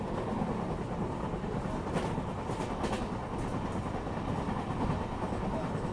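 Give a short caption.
Onboard running noise of an LHB passenger coach at speed.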